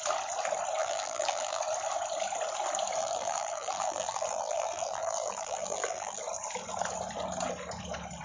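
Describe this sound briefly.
Several dogs eating wet food from stainless steel bowls: wet chewing and smacking with many small clicks against the bowls.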